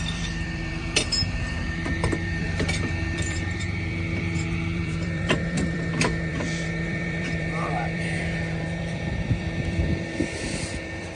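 A flatbed tow truck's engine idles with a steady low hum, while a few sharp metallic clinks ring out as tow chains and hooks are fitted under the car.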